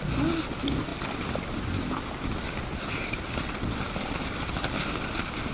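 Wild boars grunting low while feeding, a few short grunts in the first second over a steady hiss.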